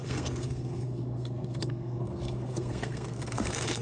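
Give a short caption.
MRE pouch packaging and plastic-wrapped packets crinkling and rustling as they are torn open and handled, with many small crackles throughout. A steady low hum runs underneath.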